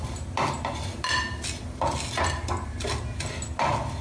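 Wooden spatula scraping and knocking against a nonstick pan as toasted bread slices are lifted out: half a dozen separate knocks and scrapes, one with a short ring after it.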